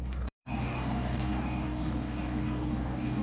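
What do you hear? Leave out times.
Compact tracked excavator's diesel engine running steadily while its bucket scrapes and spreads gravel backfill.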